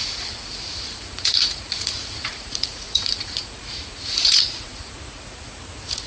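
Light clicks and taps with a few brief brushy swishes as a makeup brush and eyeshadow palette are handled; the loudest clusters come about one and a half seconds in and again about four and a half seconds in.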